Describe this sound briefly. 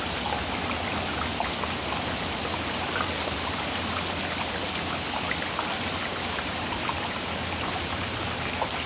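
Small creek running over rocks: a steady rush of water with many small sharp splashes and drips on top.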